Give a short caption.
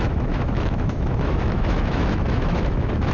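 Strong thunderstorm wind gusting hard with heavy rain, buffeting the microphone.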